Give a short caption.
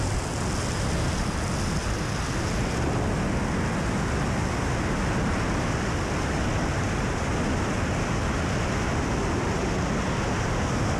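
Loud, unbroken rush of wind buffeting the helmet camera's microphone in a high-speed wingsuit BASE flight.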